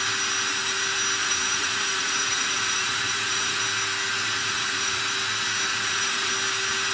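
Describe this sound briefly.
DeWalt cordless drill running at a steady high speed, spinning a brass rifle case while a polishing cloth is pressed against it. The motor whine holds level.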